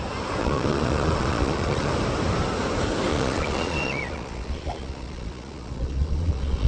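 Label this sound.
ocean waves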